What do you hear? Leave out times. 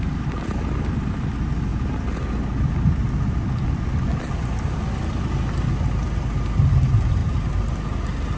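Wind buffeting the phone's microphone in an uneven low rumble.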